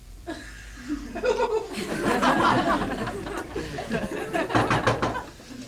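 Audience laughing together, swelling from about half a second in to a peak in the middle and dying away near the end.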